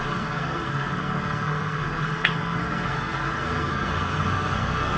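Steady low hum and hiss of a petrol pump dispensing fuel into a motorcycle tank, with one sharp click about two and a half seconds in.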